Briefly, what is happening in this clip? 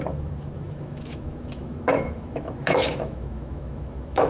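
Kitchen knife cutting a carrot into large cubes in the hand, the pieces dropping and clinking onto a stainless steel plate.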